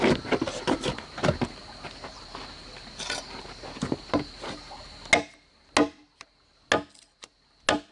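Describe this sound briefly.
A steady high insect drone over faint forest background.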